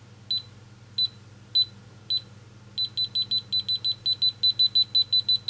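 GVDA GD128 multimeter beeping in non-contact voltage mode as it picks up a UPS's live field. A few spaced high beeps come first, then from about halfway a quick run of about six beeps a second as the meter shows its higher "H" detection level. A steady low hum runs underneath.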